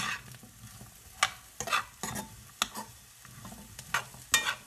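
A utensil stirring chopped cauliflower in a frying pan of butter-sautéed vegetables: irregular scrapes and knocks against the pan over a light sizzle.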